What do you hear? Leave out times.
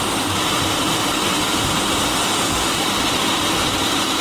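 Hot-air rework station blowing a steady airflow hiss while a small surface-mount transistor is heated for removal or fitting during microsoldering.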